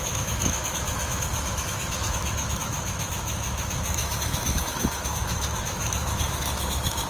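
Accucraft Dolgoch live-steam garden-scale locomotive running with a train of skips, with a steady high hiss and a few small ticks from the wheels on the track. Heavy wind buffets the microphone throughout.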